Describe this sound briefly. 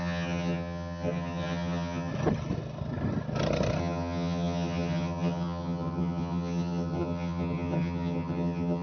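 Small petrol engine of a walk-behind power weeder running steadily while its rotary tines churn grassy soil.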